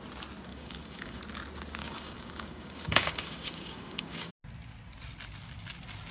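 Soft slime being pressed and squeezed by hand, giving a run of small clicks, with one louder pop about three seconds in. After a cut, a few fainter ticks.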